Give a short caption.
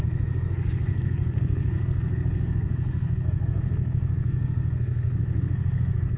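Yamaha MT-07's 689 cc parallel-twin engine running steadily while riding.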